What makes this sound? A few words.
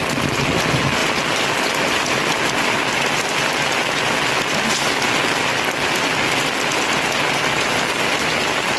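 rain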